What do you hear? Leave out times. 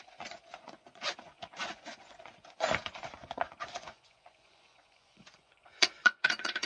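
Irregular clicks, taps and light rattles of small hard objects being handled close to the microphone.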